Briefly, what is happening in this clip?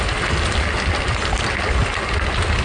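Fat tyres of a recumbent trike rolling over a rough blacktop trail: a steady low rumble with a constant fine crunch and scattered small ticks from grit under the wheels.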